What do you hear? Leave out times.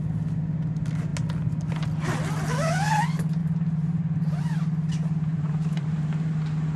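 Remediation drying and air-moving equipment (a dehumidifier and a negative-air machine) running with a steady low hum, keeping the sealed containment dry and under negative pressure. Three brief squeals that slide up and down in pitch stand out over it.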